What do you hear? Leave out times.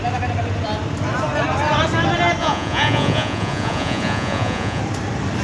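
Night street traffic noise: a vehicle engine running steadily under the scattered voices of people gathered around.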